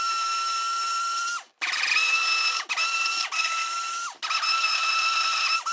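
Handheld stick blender motor whining steadily as it blends liquid soap paste toward trace. It is switched off about one and a half seconds in and restarted, then let off briefly a few more times, its pitch dropping each time it slows.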